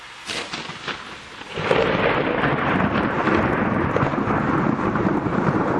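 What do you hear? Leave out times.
Thunder from a powerful lightning discharge in a winter sleet storm.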